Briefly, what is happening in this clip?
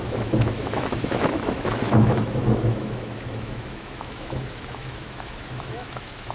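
Thunder rumbling over heavy rain.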